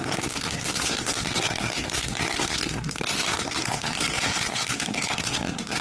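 Thin clear plastic bag crinkling and crackling continuously as hands squeeze and turn a large foam bread squishy through it, easing off briefly about three seconds in.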